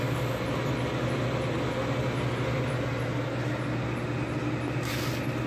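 Vintage Sharp Carousel microwave oven running on full power, a steady low hum of the oven and its fan with the turntable turning. The hum is fairly quiet. A short hiss comes about four and a half seconds in.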